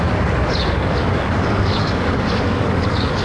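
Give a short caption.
Outdoor city ambience: a steady low hum of distant traffic.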